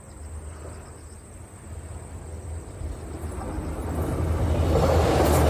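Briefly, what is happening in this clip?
Korail RDC diesel railcar (Mugunghwa-ho) approaching a steel girder bridge: a steady low diesel drone under a rising rumble of wheels on rail.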